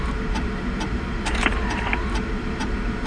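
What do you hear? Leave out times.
Sound-designed soundtrack under a motion graphic.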